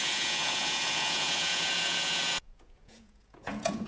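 Angle grinder with a cutting disc cutting through a steel bolt welded to the car's body, a loud, steady, harsh noise that cuts off suddenly about two and a half seconds in. A few faint knocks follow near the end.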